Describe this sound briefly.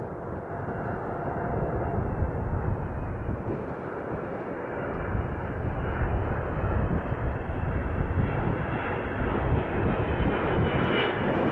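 Twin-engine widebody jet airliner on final approach with gear down: a steady rush of engine noise with high whining tones.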